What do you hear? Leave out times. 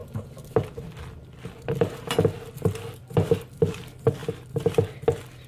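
Wooden spoon stirring flour into a crumbly seitan mixture in a metal mixing bowl: irregular scraping and knocking of the spoon against the bowl.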